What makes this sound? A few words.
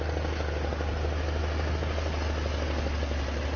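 bulldozer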